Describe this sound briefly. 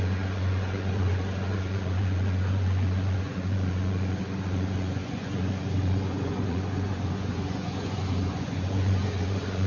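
A vehicle's engine running steadily under load while driving uphill, heard from inside the cab as a continuous low drone that swells slightly now and then.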